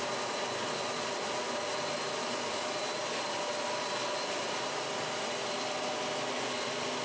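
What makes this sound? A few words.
panel saw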